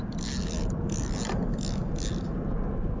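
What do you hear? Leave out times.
Spinning fishing reel during a cast.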